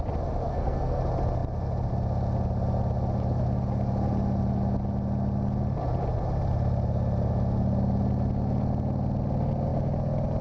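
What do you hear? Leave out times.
Motorcycle engine running under load on a mountain climb, its note rising and falling several times, over a steady rush of air.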